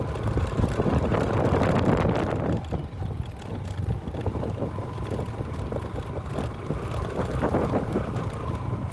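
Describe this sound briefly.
Motorcycle engine running while the bike is ridden along a rough dirt track, with wind on the microphone; the level rises and falls with the throttle.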